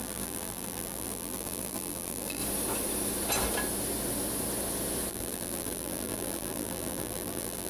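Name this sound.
knife chopping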